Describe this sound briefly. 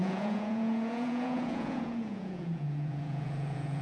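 Remapped Audi A5 3.0 TDI V6 diesel with a Milltek exhaust, revved again and again in quick blips from idle, with a few sharp pops among the revs.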